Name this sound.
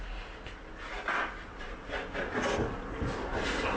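kitchen handling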